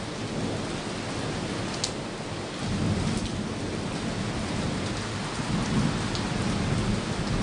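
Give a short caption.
Thunderstorm.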